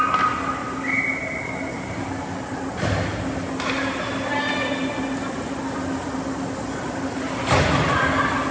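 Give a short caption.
Ice hockey game sounds in an echoing indoor rink: a steady low hum.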